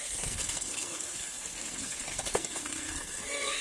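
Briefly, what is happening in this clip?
Whey pouring and splashing from a hose into a muddy trough while a crowd of pigs jostle and slurp at it.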